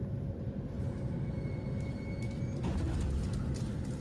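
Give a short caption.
Electric commuter train heard from inside the carriage, slowing for an emergency stop: a steady rumble of wheels on rail.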